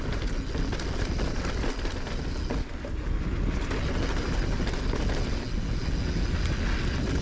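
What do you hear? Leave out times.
Mountain bike rattling steadily over rough dirt trail at speed, with tyre noise and many small knocks from the bike and mount going over roots and rocks.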